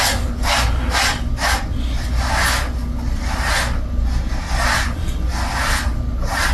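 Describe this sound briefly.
Brush strokes through a Jindo dog's thick coat.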